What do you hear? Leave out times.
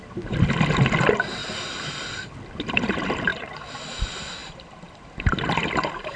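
Scuba diver breathing through a regulator underwater: a hiss on each inhale alternating with a bubbly gurgle on each exhale, about four breaths at an even pace.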